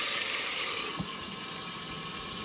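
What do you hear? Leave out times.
Tuna steaks frying in oil in a covered pan, a steady sizzle.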